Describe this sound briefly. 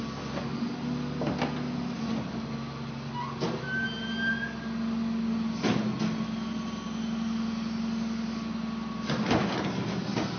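Rear-loader garbage truck running steadily while wheeled trash carts are tipped into its hopper by hand, with repeated clanks and knocks of the plastic carts against the hopper.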